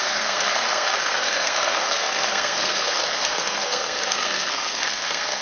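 Ground beef and tomato sizzling steadily in a hot frying pan as dry white wine is poured in.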